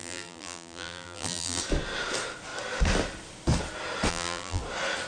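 Small die-cast toy cars clattering against each other and the track, loudest about one and a half seconds in, followed by a few dull knocks about two-thirds of a second apart, like bare footsteps on a wooden floor.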